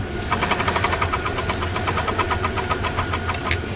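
Sewing machine running steadily at speed, stitching hand-spun yarn down onto fabric (couching), a fast even rhythm of needle strokes starting about half a second in.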